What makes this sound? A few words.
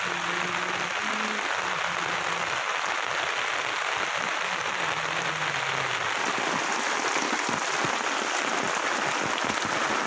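rain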